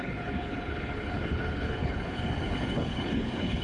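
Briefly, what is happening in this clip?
Siemens Taurus 1216 electric locomotive pulling away.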